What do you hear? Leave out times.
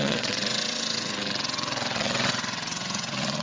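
Dodge pickup's engine working under load while towing a single-wide mobile home.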